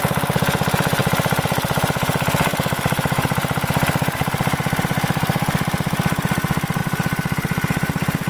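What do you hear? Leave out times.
Cast-iron single-cylinder Briggs & Stratton Model 14 engine on a Simplicity VA walk-behind tractor, running steadily as it pulls the rear cultivator through the soil.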